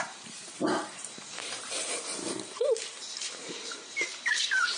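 Corgi giving short barks and a few brief high whimpers, the loudest bark about a second in.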